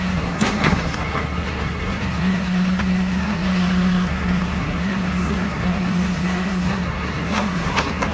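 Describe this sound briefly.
Case backhoe loader's diesel engine running steadily while the boom and bucket are moved.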